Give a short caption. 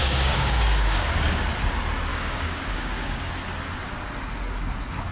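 Street traffic.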